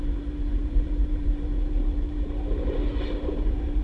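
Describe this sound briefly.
A DB Class 612 diesel tilting multiple unit running, heard from inside the passenger compartment: a steady low rumble of its underfloor diesel engines and the wheels on the track.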